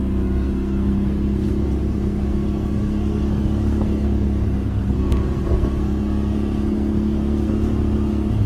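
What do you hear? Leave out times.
ATV engine running steadily at low trail speed, heard from on board the quad, with a few brief knocks from the rough track.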